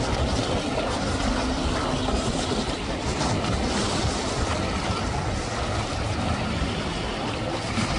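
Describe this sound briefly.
Yamaha outboard motor on a center-console boat running at speed through choppy water: a steady engine rumble mixed with the rush of spray and waves off the hull.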